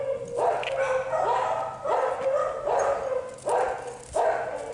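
Jack Russell terrier barking and yipping excitedly and repeatedly, about eight sharp, high-pitched barks, roughly one every two-thirds of a second.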